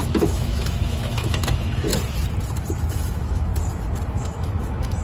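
Scattered light clicks and taps of plastic and metal as gloved hands and a pry tool work at a stubborn ignition coil-pack connector, trying to release its locking tab. A low steady hum runs underneath.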